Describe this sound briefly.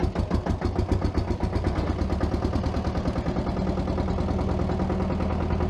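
Pasquali 945 garden tractor's diesel engine running under way, a fast even chugging of firing pulses.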